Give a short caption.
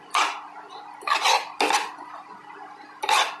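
A spoon scraping and clinking against the side of a bowl while stirring a thick mixture. It comes as about eight short, irregular strokes.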